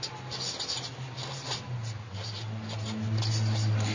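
Marker pen writing on paper: a quick run of short strokes. Under it runs a low steady hum that grows louder about halfway through.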